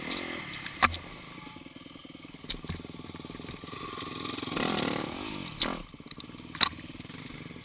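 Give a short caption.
Dirt bike engine revving up and falling back over and over under the throttle as it is ridden along a rough woods trail. Several sharp knocks and some clatter come from the bike over the bumps.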